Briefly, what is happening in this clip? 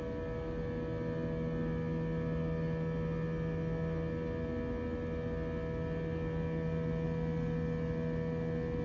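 Airliner cabin noise during the climb after takeoff: jet engines and rushing air in a steady loud drone.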